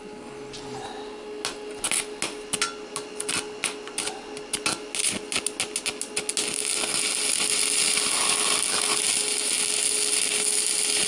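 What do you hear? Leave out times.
Stick (MMA) arc welding with a small inverter welder on thin 2–3 mm steel plate.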